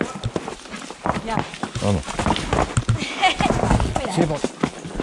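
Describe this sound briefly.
Horses' hooves clopping irregularly on the stones of a steep, rocky forest trail as the horses walk downhill.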